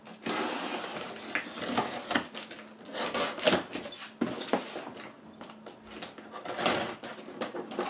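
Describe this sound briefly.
Packing tape on a cardboard box being slit with a box cutter and pulled away, in a series of irregular rasping scrapes and tears, with cardboard rustling as the box is handled.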